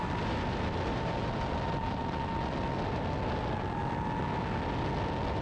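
DJI FPV drone's electric motors and propellers in flight, a steady high whine over a heavy rush of wind and propeller wash on the onboard GoPro Hero 8 microphone.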